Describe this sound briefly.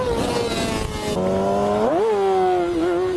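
Sport motorcycle engine heard on board while riding hard.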